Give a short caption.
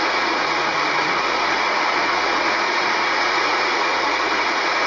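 Shortwave receiver's speaker in AM mode giving loud static hiss as the dial is swept across the 3 MHz band.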